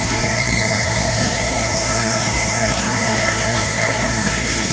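Andis two-speed electric clipper running at a constant buzzing hum as it clips an English Angora rabbit's dense wool.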